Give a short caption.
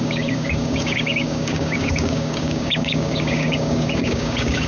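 Two-day-old ducklings peeping: runs of short, high chirps repeated rapidly throughout, over a steady low hum and a few light taps.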